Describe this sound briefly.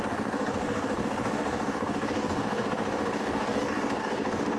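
ATV engine running hard at steady high revs while spray flies from its wheels in the mud.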